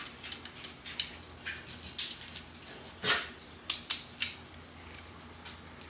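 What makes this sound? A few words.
torque wrench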